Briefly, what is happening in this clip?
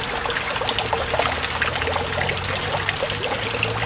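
Steady trickling and splashing of water in a small backyard pond, from a pump-fed fountain spray and a frog-shaped spitter pouring a thin stream into the water.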